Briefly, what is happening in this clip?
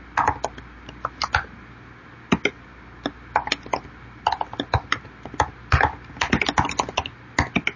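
Typing on a computer keyboard: runs of key clicks broken by short pauses.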